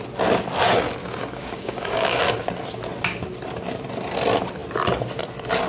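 Zipper of a hard-shell pencil case being pulled shut in several short pulls.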